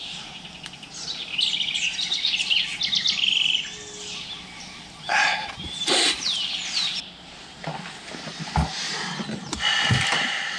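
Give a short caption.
Birds singing and chirping, with short repeated phrases, over faint outdoor background noise.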